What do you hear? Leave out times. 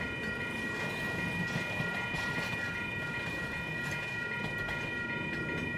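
Freight train cars rolling past at steady speed: a constant rumble of wheels on rail with light clicks of wheels over rail joints, and steady high-pitched ringing tones held throughout.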